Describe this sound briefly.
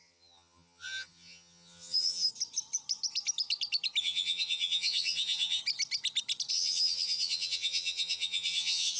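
Fischer's lovebird giving its long 'ngekek' chatter.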